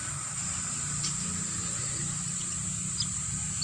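Baby chick peeping: a few short high-pitched peeps, the loudest near the end, over a steady low hum and a faint high whine.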